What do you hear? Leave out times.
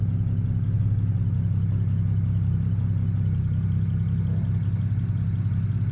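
Single-turbo BMW 335i's N54 straight-six running at a steady low engine speed.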